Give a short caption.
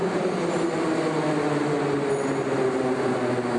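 Moscow Metro train slowing as it pulls into the station: a loud, steady rumble with a motor whine that falls steadily in pitch.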